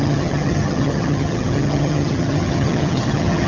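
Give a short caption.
Heavy storm surf under cyclone winds breaking continuously onto the shore.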